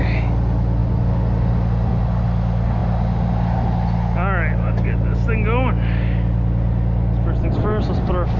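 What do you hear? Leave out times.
Truck's diesel engine running steadily at raised RPM, with the PTO engaged to drive the crane's hydraulics.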